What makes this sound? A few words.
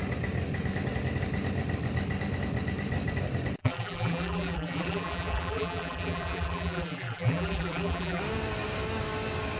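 chainsaw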